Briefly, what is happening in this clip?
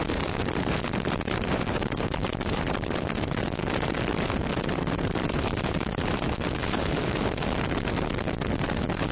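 Magni M16 autogyro in cruise flight heard from its open cockpit: a steady engine drone mixed with the rush of wind and rotor noise over the microphone, unchanging throughout.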